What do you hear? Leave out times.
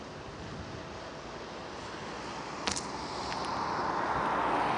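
Cars passing one after another on a wet road, each a swell of tyre hiss that rises and fades as it goes by, about five in all.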